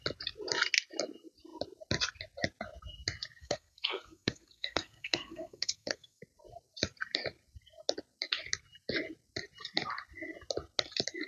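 Footsteps crunching and scuffing on dry leaf litter and a dirt path, an irregular run of short crackles and scrapes.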